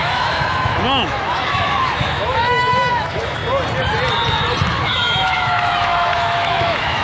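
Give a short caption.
Volleyball in play in a large hall: a steady din of many overlapping voices from players and spectators, with the thuds of volleyballs being hit and bouncing on the floor and sneakers squeaking on the court.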